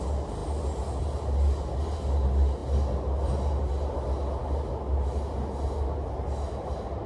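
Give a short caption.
A Kinki Sharyo–Kawasaki electric multiple-unit train of the MTR Tuen Ma Line running at speed between stations, with steady running noise throughout.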